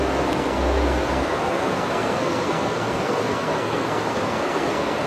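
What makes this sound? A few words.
noise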